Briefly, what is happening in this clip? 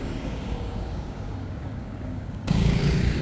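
City street ambience with road traffic and passers-by's voices.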